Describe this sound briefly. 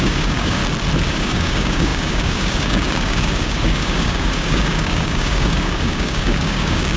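Heavy rain hitting a moving car in a severe thunderstorm, over a steady low rumble from the car on the wet road.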